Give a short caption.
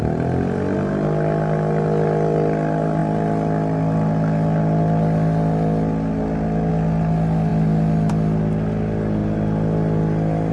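Pengor Penguin amphibious vehicle's engine running as it motors across a lake.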